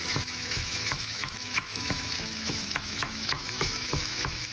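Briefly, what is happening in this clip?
Minced pork and diced onion sizzling in a frying pan.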